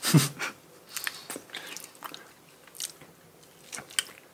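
Close-up mouth sounds of eating soft, creamy durian flesh: wet smacking and chewing clicks, with a louder burst right at the start.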